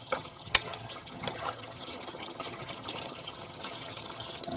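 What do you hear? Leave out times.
Pork sizzling in a pan in the juices it has released, being stirred and separated with a utensil that clicks and scrapes against the pan now and then.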